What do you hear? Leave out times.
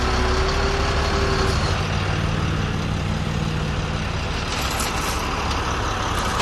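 A truck engine idling steadily.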